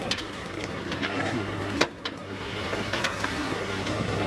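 Boat engine running steadily with a low hum, with scattered knocks and clatter on the deck, one sharp knock about two seconds in.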